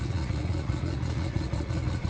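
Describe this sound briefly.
Turbocharged Chevy Cruze 1.8 four-cylinder engine on a cold start, heard from inside the cabin.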